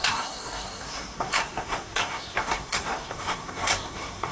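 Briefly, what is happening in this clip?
Light metal clicks and taps from a nut being worked by hand onto a go-kart's front wheel axle at the hub.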